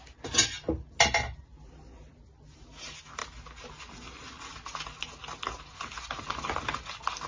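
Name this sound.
spoon stirring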